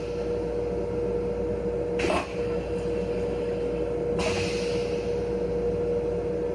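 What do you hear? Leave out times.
Inside a Metro-North M7 railcar's restroom.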